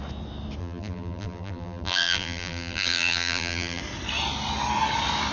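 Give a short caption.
Radio-controlled drift car driving on asphalt.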